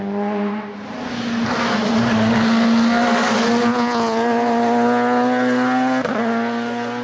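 Renault Laguna touring car's 2-litre racing engine running hard at high revs. Its note holds almost steady, rises slightly in the middle, and breaks briefly about six and a half seconds in.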